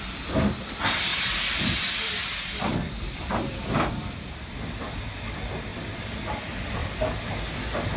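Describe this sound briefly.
Steam locomotive hissing steadily.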